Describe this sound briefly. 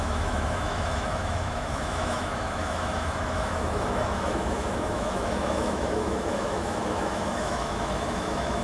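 Handheld gas torch burning with a steady hiss as its flame is played over plywood to scorch the surface.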